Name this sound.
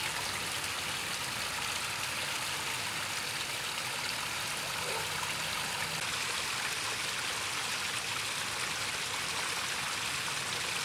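waterfall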